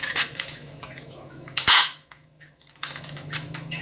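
Light clicks of a spring-powered airsoft SIG P226 pistol being cocked, then one loud, sharp shot about two seconds in as its spring piston is released.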